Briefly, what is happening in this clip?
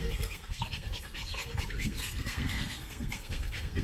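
A sled dog panting.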